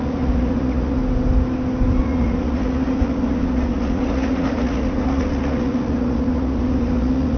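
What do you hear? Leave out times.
Diesel passenger train running at the station platform: a steady engine hum with a low rumble beneath.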